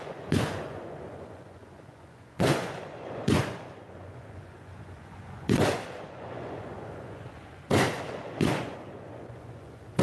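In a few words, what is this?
firework cake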